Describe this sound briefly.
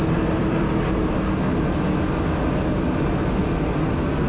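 Twin Mercury Racing 1550 V8 engines with M8 sterndrives running hard at speed, heard from on board as a loud, steady engine note over rushing water.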